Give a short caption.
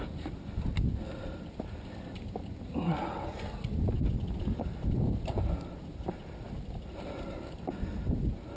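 A mountain bike rattling and knocking over a rocky trail.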